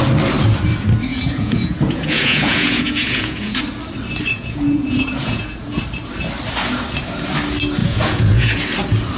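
Light, scattered clicks, taps and scrapes of a paintbrush working on a terracotta Chia Pet figure, a paper plate and a tabletop.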